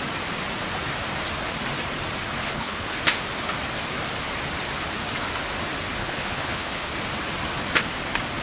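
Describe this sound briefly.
A few sharp taps as fried chicken drumsticks are set down on a metal tray, against a steady hiss.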